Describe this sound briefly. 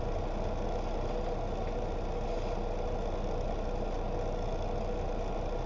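Volvo 8900LE city bus running steadily, a constant engine and road hum.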